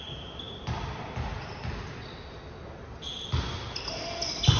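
Game sounds on an indoor court: a ball thudding several times, loudest near the end, and short sneaker squeaks on the floor, with faint voices in the background.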